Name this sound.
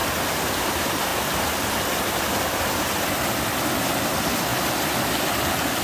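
stream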